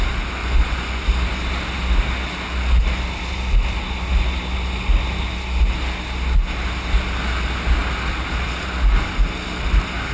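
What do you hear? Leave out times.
Wind buffeting the microphone of an inflatable boat under way at sea, in irregular gusts, over a steady hiss of water rushing past the hull, with a faint steady low hum underneath.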